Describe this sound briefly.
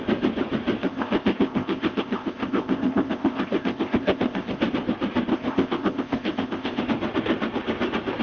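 Steam locomotive hauling a train of coaches, working hard with a fast, regular chuffing exhaust beat.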